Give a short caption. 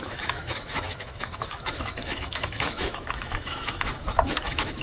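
Scattered light metallic clicks and ticks from a socket extension turning bolts out by hand on an engine's water outlet housing, with a dog panting.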